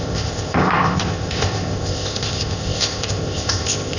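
Soft, scattered clicks and light handling noises, one a little stronger about a second in, over a low steady hum.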